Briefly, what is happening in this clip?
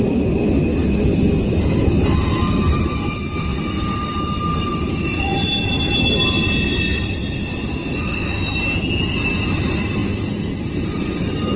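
Freight cars of a Norfolk Southern manifest train rolling past: a loud, steady rumble of wheels on rail, with high-pitched wheel squeals coming and going as the cars take the diverging route off the B Line through the junction.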